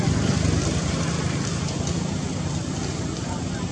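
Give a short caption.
Steady outdoor background of road traffic with motorbikes and indistinct voices.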